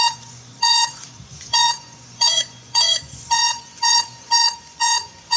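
Metal detector beeping: a string of short, high-pitched, identical tones as the search coil passes over a buried metal target. It is a very strong, shrill signal. The beeps come about once a second at first and quicker, about twice a second, toward the end.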